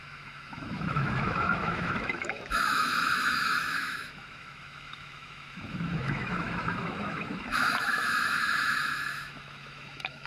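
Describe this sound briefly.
A scuba diver breathing through a regulator underwater.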